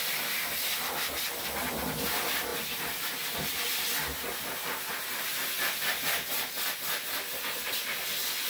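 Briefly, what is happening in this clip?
Hose-type dog grooming force dryer blowing a steady rush of air through its nozzle onto a wet puppy's coat.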